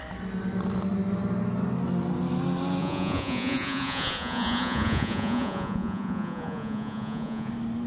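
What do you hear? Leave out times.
Nissan S14 with a swapped-in Toyota 2JZ straight-six, revving hard on track.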